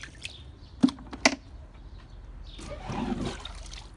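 Plastic buckets being handled on the floor of an emptied above-ground pool: two sharp knocks about half a second apart, then a softer splashing scrape as leftover rainwater is scooped up off the liner.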